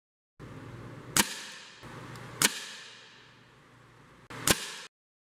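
Three .177 air rifle shots, each a single sharp crack with a short decay, as pellets are fired at a paper target.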